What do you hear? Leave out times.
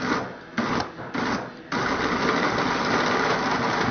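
Small West Bend electric chopper's motor and blade chopping mixed seafood and water.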